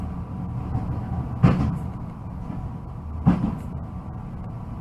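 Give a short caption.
Newag Impuls electric multiple unit running, heard from the driver's cab.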